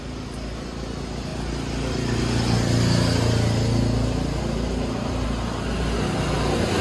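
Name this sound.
vehicle engine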